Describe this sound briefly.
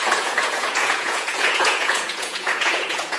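A group of students clapping, a dense patter of many hands with voices mixed in.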